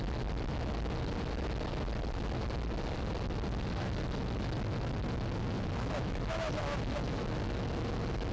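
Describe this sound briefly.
Loud, steady drone of a propeller aircraft's engine heard from inside the cabin, mixed with rushing air.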